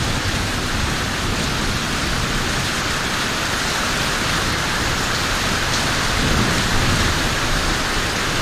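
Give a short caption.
Heavy rain pouring steadily onto forest trees.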